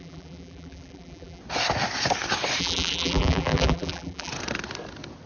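Paper pages of a picture book being turned and handled: rustling and flapping starting about one and a half seconds in and lasting about three seconds, with a few louder sharp flaps a little past the middle.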